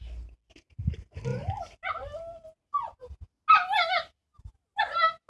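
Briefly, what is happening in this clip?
Dalmatian puppies barking.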